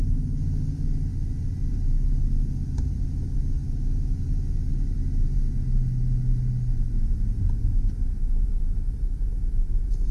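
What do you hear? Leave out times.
2003 GMC Sierra 2500HD's 6.0-litre V8 petrol engine running while the truck drives, heard from inside the cab over a steady low road rumble.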